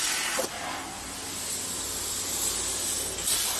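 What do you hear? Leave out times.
Everlast 82i plasma cutter's torch on a CNC plasma table, cutting steel with a loud hiss.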